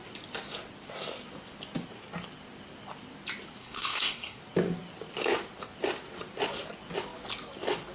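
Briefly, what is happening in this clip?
Close-up eating sounds of rice and rohu fish curry eaten by hand: chewing and lip smacks in a stream of short, wet clicks.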